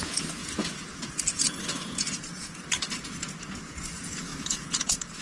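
Light clinks and scrapes of stainless steel camp cookware being handled, with one sharper metal click about four and a half seconds in.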